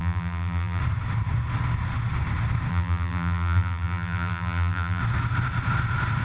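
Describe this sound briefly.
A road vehicle cruising steadily at highway speed: an even low hum of engine and tyres with rushing road and wind noise, holding the same pitch with no revving or gear changes.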